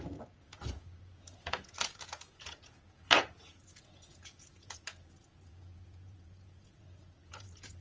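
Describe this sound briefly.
Bead-filled slime being squeezed, stretched and pressed by hand, giving irregular bursts of crunchy crackling as the beads squish, with a few quieter pauses.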